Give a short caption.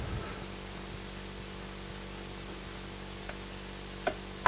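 A few light clicks as a steel dental pick pries at a foot on the plastic base of a battery charger, one click louder than the rest, over a faint steady hum.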